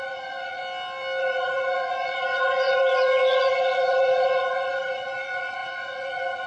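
Federal Signal outdoor warning siren sounding a steady two-note alert tone that holds its pitch without wailing. It swells louder through the middle and eases back.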